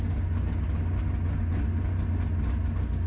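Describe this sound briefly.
1964 Chevelle drag car's race engine idling, heard from inside the cabin as a loud, steady, low-pitched idle.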